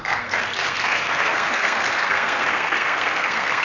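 Audience applauding, starting abruptly and then holding steady.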